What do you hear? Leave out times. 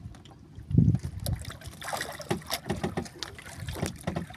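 Sea water lapping and splashing against the hull of a drifting outrigger boat, with uneven low rumbles and scattered light knocks and splashes.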